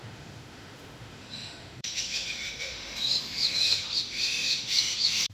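Birds chirping loudly, starting abruptly about two seconds in, with a quick run of short repeated falling notes, about four a second, before cutting off suddenly near the end.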